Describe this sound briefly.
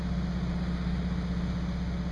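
Small plane's engine droning steadily in flight, a low hum with wind and airframe noise.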